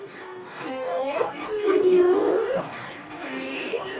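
Speech: voices reciting aloud in a classroom, children's voices among them, with some syllables drawn out as in counting together.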